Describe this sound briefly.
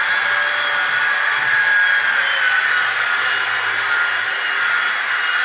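Sound decoder of a Roco H0 model BR 232 'Ludmilla' diesel locomotive playing its diesel engine running sound through the model's small speaker as it drives, steady and thin with little bass.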